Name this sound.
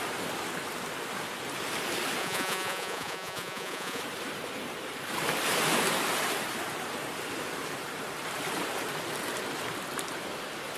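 ocean waves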